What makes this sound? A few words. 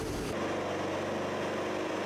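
missile launcher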